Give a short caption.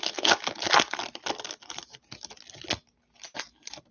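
Foil wrapper of a 2021 Bowman baseball card hobby pack being torn open and crinkled by hand.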